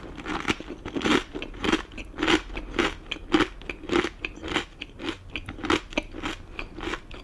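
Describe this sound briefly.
Close-miked crunching and chewing of a crisp cheese cracker made with kakinotane rice crackers, rapid crunchy chews all through.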